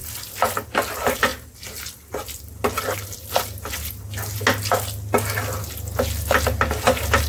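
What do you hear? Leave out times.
Flat spatula stirring and scraping minced chicken and peas in a non-stick kadai as it fries, with repeated quick scrapes and taps against the pan.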